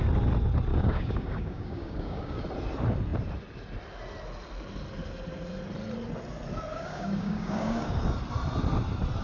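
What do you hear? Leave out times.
Electric dirt bike riding along, wind rumbling on the microphone over the thin whine of the electric motor.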